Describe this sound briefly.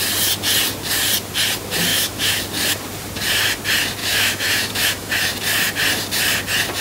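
Large flat watercolour brush swept back and forth across wet watercolour paper, laying a wash.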